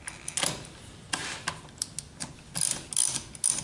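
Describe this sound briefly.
Ratchet wrench with a 10 mm socket clicking as it loosens the car battery's terminal bolt: a few separate clicks.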